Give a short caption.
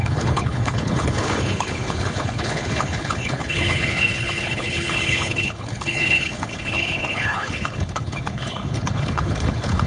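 Horse's hooves clip-clopping at a steady pace on a paved road as it pulls a tonga, a two-wheeled horse cart. Under the hoofbeats runs a steady low rumble.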